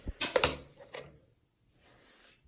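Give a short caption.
Sharp clicks and knocks of a door and a handheld phone being moved about in a small bathroom.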